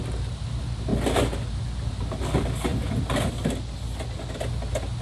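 Scattered short knocks and rustles of someone moving about and handling things, a few clustered around the middle, over a steady low hum.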